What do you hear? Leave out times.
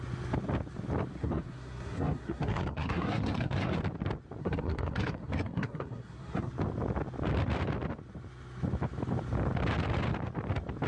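Wind gusting hard on a phone microphone at sea, over the steady low hum of a boat's engine.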